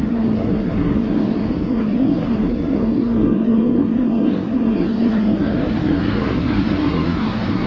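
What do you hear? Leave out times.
Yamaha WR250R's single-cylinder four-stroke engine running at a steady cruising speed, over a constant rush of wind and road noise.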